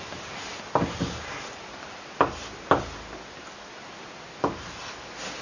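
Chalk writing digits on a school blackboard: four sharp taps as strokes start, with faint scratching in between.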